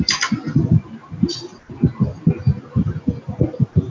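Muffled typing on a computer keyboard: irregular soft keystrokes, several a second. Two brief, sharper high-pitched sounds come through about a quarter-second and one and a half seconds in.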